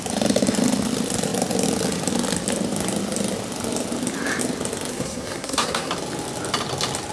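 Small battery-powered toy vehicle's electric motor buzzing steadily, slowly growing fainter, with a couple of faint clicks near the end.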